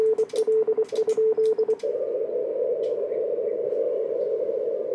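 Morse code (CW) sidetone from a Kenwood TS-890 transceiver: a steady mid-pitched beep keyed in quick dots and dashes while it sends a test call to the Reverse Beacon Network. About two seconds in the keying stops, and the receiver's hiss, narrowed by the CW filter, takes over.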